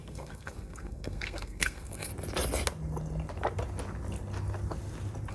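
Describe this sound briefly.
Close-miked eating: chewing and biting mouthfuls of rice and curry eaten by hand, with wet mouth clicks and occasional crunches. The sound comes in many short bursts.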